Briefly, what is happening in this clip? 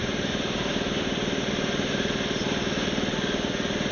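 Steady mechanical hum and whir of standing electric train equipment at a railway station, holding a constant drone throughout.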